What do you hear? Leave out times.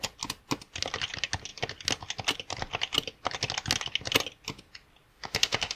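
Fast continuous typing on a PFU Happy Hacking Keyboard Professional 2.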